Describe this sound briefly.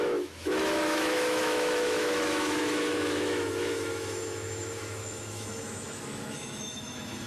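Southern Railway No. 630, a 2-8-0 steam locomotive, blows its chime whistle in three blasts.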